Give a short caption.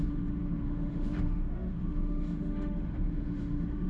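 Volvo excavator running steadily under load, a constant pitched engine hum, with scattered sharp clanks and scrapes as the bucket digs into earth and stones.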